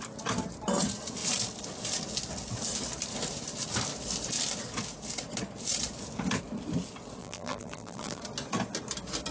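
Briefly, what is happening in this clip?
Scattered light clicks, taps and rustles as metal floodlight fixtures and their wiring are handled.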